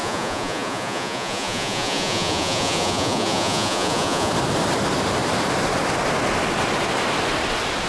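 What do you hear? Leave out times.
Small surf breaking and washing up a sandy beach.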